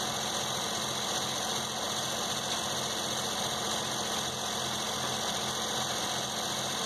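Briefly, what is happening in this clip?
Antique circular sawmill running steadily: the engine that drives it and the spinning saw, with an even low pulsing and no cut being made.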